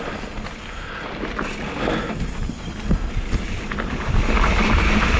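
Mountain bike rolling down a rocky, gravelly dirt trail: tyres crunching over loose stones, with a few sharp knocks as the bike hits rocks. Wind rushes over the microphone, growing louder about four seconds in as the bike picks up speed.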